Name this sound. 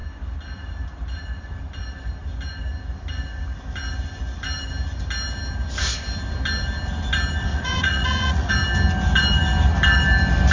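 freight train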